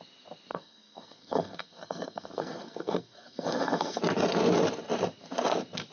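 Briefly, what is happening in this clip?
Cast aluminium ingots handled on a wooden tabletop: sliding, scraping and knocking on the wood and against each other, with a few sharp clicks.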